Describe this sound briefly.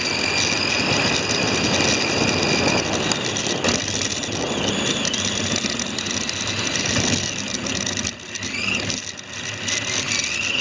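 Tamiya F101 radio-controlled F1 car running, heard from a camera mounted on the car: the electric motor and gears whine, rising in pitch as it speeds up, over a steady rattle of the chassis and tyres on the track.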